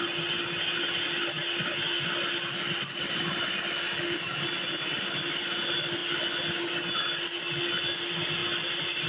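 Electric hand mixer running at a steady speed with a constant hum, its twin beaters whisking a runny egg, sugar and oil cake batter in a glass bowl.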